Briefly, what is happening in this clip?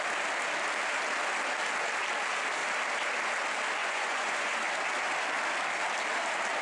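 Large stadium crowd applauding steadily, an unbroken clapping that does not rise or fall.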